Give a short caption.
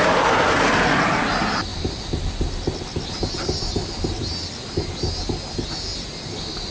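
Insects chirping in a steady, evenly pulsing high chorus.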